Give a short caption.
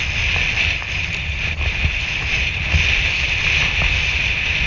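Sea kayak under way: paddle and water hiss that swells and fades, over a steady low wind rumble on the microphone.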